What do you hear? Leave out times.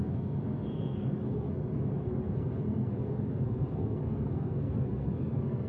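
Steady low rumble of a car driving on city streets: engine and tyre noise with surrounding traffic.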